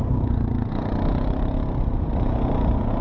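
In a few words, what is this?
ATV engine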